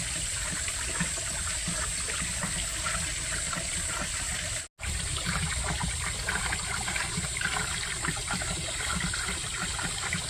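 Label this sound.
trickling water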